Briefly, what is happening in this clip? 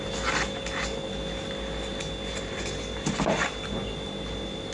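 Paper petals of a large paper flower being handled and pressed into place: scattered light taps and rustles.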